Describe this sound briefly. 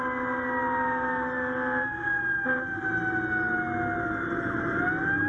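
Fire apparatus siren wailing.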